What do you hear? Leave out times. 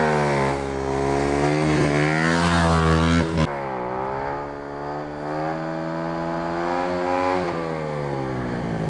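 Motorcycle engine accelerating hard, its pitch climbing through the revs.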